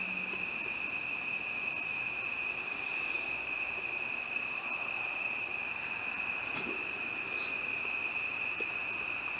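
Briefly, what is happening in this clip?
Steady, continuous high-pitched chirring of crickets at night, holding the same pitch throughout.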